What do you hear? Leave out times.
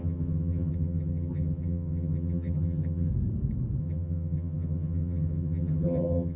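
Steady low road and engine noise heard inside the cabin of a moving car.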